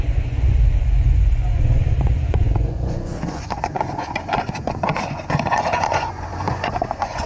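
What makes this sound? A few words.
handling noise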